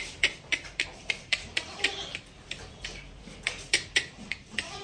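A calf feeding with its muzzle in a plastic bucket, making a run of sharp, irregular clicks at about three a second.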